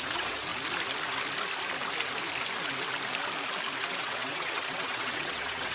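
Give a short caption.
Steady rushing water like a flowing stream, unbroken throughout.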